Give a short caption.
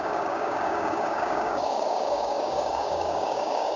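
Electric countertop grain mill running steadily, grinding rye grain into a glass jar.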